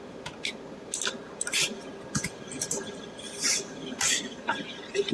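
Typing on a computer keyboard: irregular, sparse keystroke clicks with short pauses between them.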